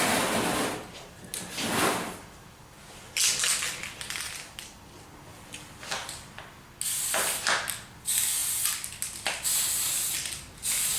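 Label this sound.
spray can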